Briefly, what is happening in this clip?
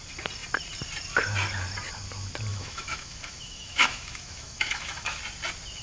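Insects droning steadily with a fast pulsing beat.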